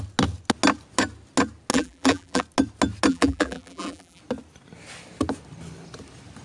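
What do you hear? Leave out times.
A knife blade cutting into a cardboard box.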